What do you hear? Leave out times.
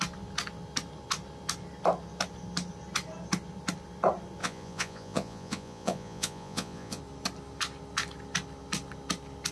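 Wooden pestle pounding green chillies, ginger, garlic and black pepper in a wooden mortar into a paste.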